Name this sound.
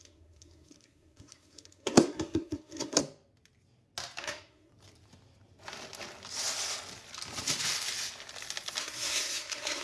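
plastic container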